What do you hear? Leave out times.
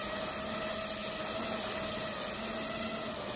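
DJI FPV quadcopter's four motors and propellers whining steadily in flight, heard close up from a camera mounted on the drone, over a rush of air noise. The pitch holds nearly level throughout.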